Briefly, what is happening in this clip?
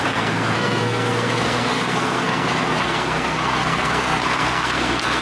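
Jeep Wranglers crawling along a dirt forest trail: engines running at low speed under a steady noise of tyres rolling over leaves and twigs, with scattered crackles.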